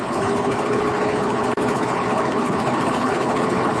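8mm film projector running with a steady mechanical clatter and motor hum, the hum rising slightly in pitch at the start as the motor comes up to speed after being switched on. The sound drops out very briefly nearly two seconds in.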